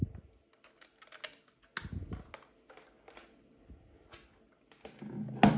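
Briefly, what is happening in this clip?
Hands handling Ethernet patch cables and Ubiquiti U6 Enterprise In-Wall access points on a desk: scattered clicks, taps and knocks.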